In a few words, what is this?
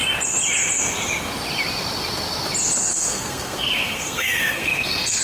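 birds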